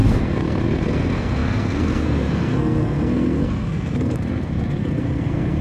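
Dirt bike engine running under load on a dirt trail, its pitch rising and falling as the throttle is opened and closed. It is heard from on the bike itself.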